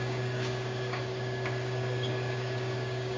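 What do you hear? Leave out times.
Desktop FDM 3D printer running mid-print: a steady hum from its fans and motors, with a faint high tone and a few faint ticks.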